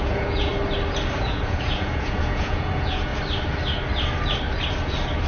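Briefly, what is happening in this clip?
Young chicks peeping.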